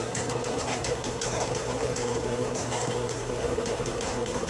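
A pen tip tapping and clicking on a whiteboard as words are written by hand: many light, irregular ticks over a steady low hum.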